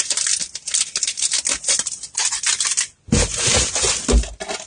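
Packaging being handled: a dense, irregular run of rustling and crinkling, with a couple of dull bumps a little past halfway.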